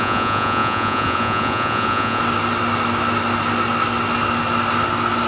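A steady hum with a few constant tones over a hiss, unchanging throughout.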